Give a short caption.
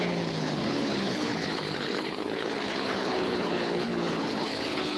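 Racing sidecar outfits' engines running hard on the dirt track, their pitch falling and climbing again several times through the lap.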